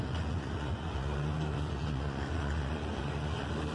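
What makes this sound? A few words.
freight train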